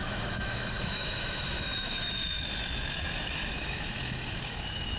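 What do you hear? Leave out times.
Semi-truck pulling an empty flatbed trailer drives past.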